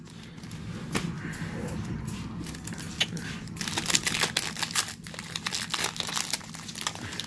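Foil wrapper of a trading-card pack crinkling in the hands and tearing open, a dense run of sharp crackles that grows busier about three and a half seconds in.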